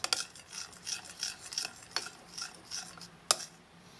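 Metal spoon stirring a thick glucose-syrup and gelatin mixture in a ceramic bowl, scraping the bowl about two or three times a second. There are occasional sharp clinks of the spoon on the bowl, the loudest about three and a half seconds in.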